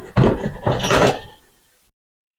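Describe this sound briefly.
Plastic reverse osmosis filter cartridges knocking and clattering as they are handled and pushed onto the filter manifold.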